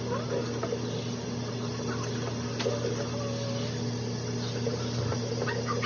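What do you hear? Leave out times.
Water running from a pull-down kitchen faucet sprayer onto wet hair and splashing into the sink, over a steady low hum.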